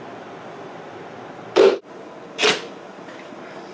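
Two sharp knocks from rubber-band-launched paper cup flyers: a loud one just under two seconds in and a softer one under a second later.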